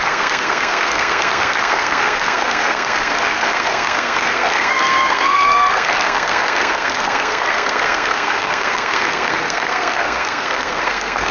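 A large theatre audience applauding steadily in a standing ovation. About four and a half seconds in, one high call rises in pitch over the clapping.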